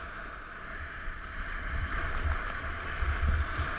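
River whitewater rushing and splashing around a kayak running rapids, a steady hiss with irregular low rumbling buffets on the action camera's microphone.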